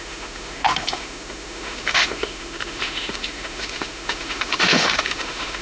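Scattered sharp clicks and knocks, with louder cracks about half a second in and about two seconds in, and a short cluster of them about four and a half seconds in.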